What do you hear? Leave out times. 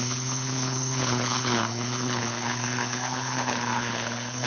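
A few faint clicks.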